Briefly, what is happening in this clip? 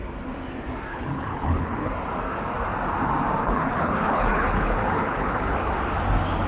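Busy city street traffic: a steady wash of road noise from passing cars and scooters.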